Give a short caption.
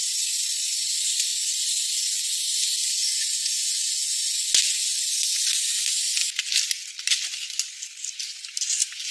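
Wood campfire hissing steadily.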